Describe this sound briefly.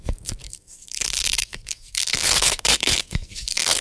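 Velcro (hook-and-loop) strips being ripped apart over and over close to the microphone.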